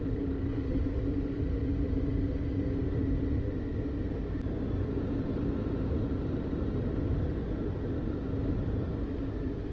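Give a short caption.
A vehicle driving steadily, its engine holding an even pitch over a continuous low rumble.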